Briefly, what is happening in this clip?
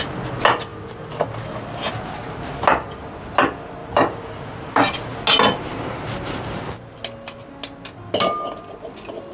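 Kitchen knife chopping green beans on a wooden cutting board.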